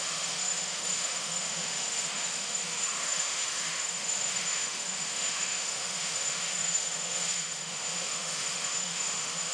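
Marine One, a Sikorsky VH-3 Sea King helicopter, running on the ground: a steady high turbine whine over a continuous rushing engine noise.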